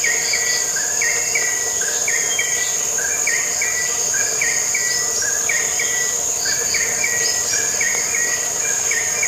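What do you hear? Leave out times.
Tropical forest insect chorus.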